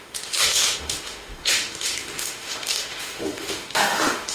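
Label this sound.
wrapping paper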